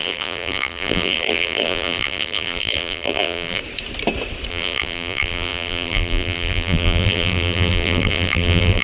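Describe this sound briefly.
Wind rumbling on a moving action camera's microphone, with scattered clicks and rattles of the camera mount.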